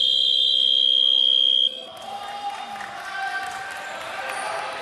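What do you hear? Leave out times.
Basketball game on a wooden indoor court in a large, echoing hall: the ball bouncing, sneakers squeaking and players calling out.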